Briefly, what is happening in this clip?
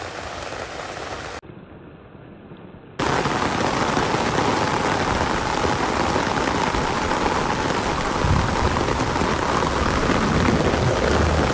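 Steady rain falling.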